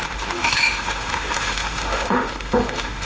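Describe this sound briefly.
Bánh xèo batter sizzling in a nonstick skillet, with a metal utensil clinking against the pan.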